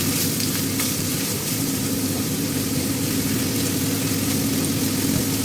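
Chopped onion and garlic sautéing in oil in a frying pan, sizzling faintly and steadily while stirred with a spatula as they soften.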